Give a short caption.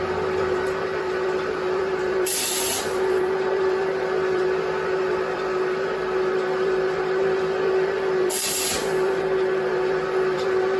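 MIG welder arc crackling and hissing steadily as weld is built up on the head of a rusted, seized blade screw to heat it and give something to grip, over a steady hum. Four brief louder hisses come through it, spread across the run.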